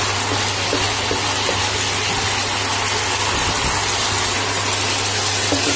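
Spiced masala gravy with a little water sizzling and bubbling steadily in a frying pan on an induction cooktop, under a steady low hum.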